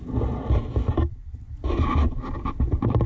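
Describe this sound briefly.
Rubbing and clicking handling noise from the camera being lifted and moved, in two bursts with a pause between them, over a low rumble of wind on the microphone.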